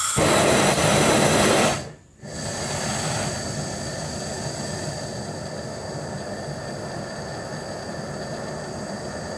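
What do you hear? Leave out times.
Hand-held gas torch on a canister.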